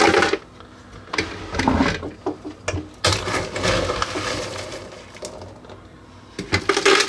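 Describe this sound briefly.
Ice cubes spooned into the bucket of an electric ice cream maker, clattering against each other and the canister in about five separate bursts.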